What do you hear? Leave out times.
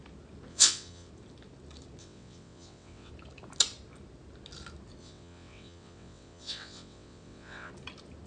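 Close-up eating sounds of snow crab legs being eaten: chewing and sucking out the meat.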